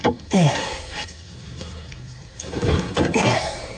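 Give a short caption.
Scattered metal clicks, knocks and short scrapes of a bolt and hand tools against the window regulator inside a car door, as the bolt is worked toward its hole.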